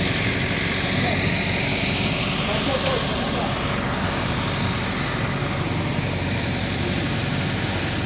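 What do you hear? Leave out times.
Steady rushing background noise with a low hum, with faint voices coming through now and then.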